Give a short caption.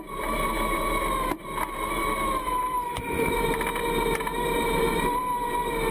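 Warn electric winch on an ATV whining steadily as it reels in its cable to drag a boat.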